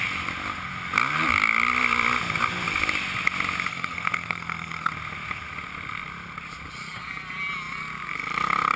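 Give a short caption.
Motocross dirt bike engine heard from the rider's helmet camera, revving up and backing off again and again through the lap.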